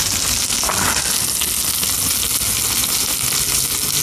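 Ribeye steak sizzling and crackling on a hot cast-iron grill plate, its rendered fat burning in a flare-up.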